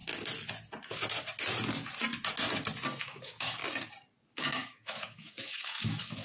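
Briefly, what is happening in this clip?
Plastic CDs being worked into slits in a foil-covered cardboard tube: irregular clicks, taps and scraping of plastic against cardboard.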